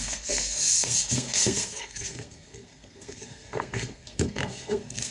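A sheet of printer paper being handled and folded on a tabletop: soft rustling, a near-silent pause about halfway, then a few crisp creasing clicks and more rustling.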